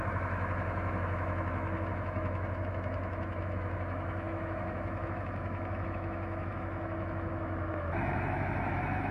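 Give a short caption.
Belarus 510 tractor's diesel engine running steadily as it pulls a cultivator through flooded rice-paddy mud.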